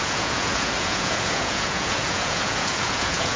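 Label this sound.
rain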